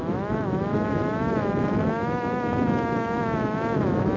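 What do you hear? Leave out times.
Electric motor and propeller of a Parrot Disco fixed-wing drone whining.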